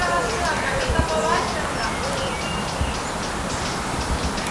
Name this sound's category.
Soundscapes > Nature